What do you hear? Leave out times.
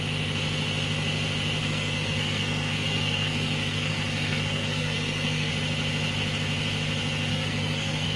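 Backhoe loader's diesel engine running steadily at raised revs.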